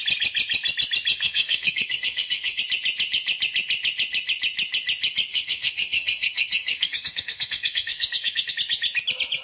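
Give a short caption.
Masked lovebird's ngekek: a long, rapid chattering trill of high, evenly repeated chirps.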